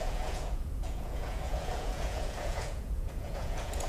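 LEGO train motor whirring as the train runs on plastic track, stopping briefly and starting again in reverse every second or two as it shuttles between two colour tiles. A couple of sharp clicks near the end, after which the motor stops.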